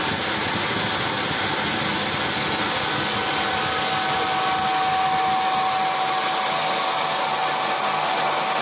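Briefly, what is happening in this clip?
Handheld Buildskill Pro electric paint sprayer's motor running steadily while it sprays a fine clear mist through the nozzle, a sign that the gun is being flushed clean.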